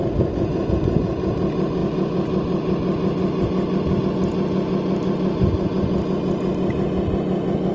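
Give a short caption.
Radio-controlled Scania R620 truck's sound module playing a diesel engine.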